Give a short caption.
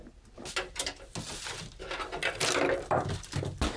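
Perforated sheet-metal top cover of a Pioneer SX-82 tube receiver being handled and lifted off: scattered clicks and knocks with a short scrape.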